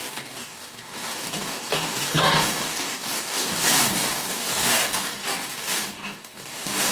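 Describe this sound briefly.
Border collie puppies scrabbling over newspaper and a fabric play tunnel: irregular crinkling and rustling of paper and fabric, with scattered clicks and a few short, sharper sounds.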